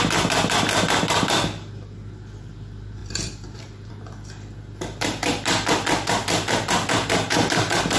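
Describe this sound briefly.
A wire balloon whisk beats wet batter by hand in a glass bowl.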